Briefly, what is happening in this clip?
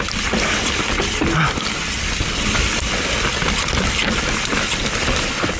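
Mountain bike rolling fast down a dry dirt and loose-stone trail: tyres crunching over gravel, with the bike rattling and frequent sharp knocks over bumps and roots, and wind buffeting the microphone.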